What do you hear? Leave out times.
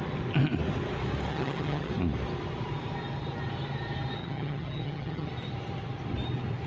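Motorcycle engine and the surrounding city traffic heard from the saddle while riding: a steady engine hum under road noise.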